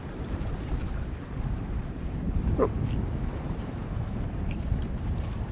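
Wind rumbling steadily on the microphone, with a small splash near the end as a small fish is dropped back into the water.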